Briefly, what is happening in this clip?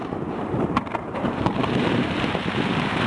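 Fireworks display going off continuously: many sharp bangs and pops of shells bursting, over a dense steady crackle.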